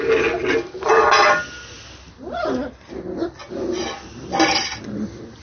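Stainless steel food bowl being pushed and knocked about on paving stones by puppies, clattering and scraping loudly twice, about a second in and near the end. Small puppy vocal sounds come in between.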